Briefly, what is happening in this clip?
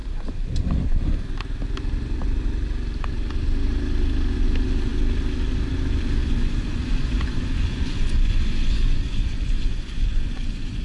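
Motorcycle riding on a wet road: the engine drones steadily under heavy wind buffeting on the microphone.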